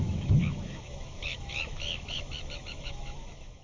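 Sound logo for an end card: a low thud that fades over the first half second, then a run of short high chirps, about three or four a second and quickening, fading out near the end.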